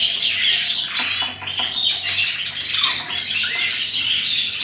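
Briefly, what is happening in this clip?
Several caged goldfinch-hybrid finches chirping and twittering without a break, their high calls overlapping densely.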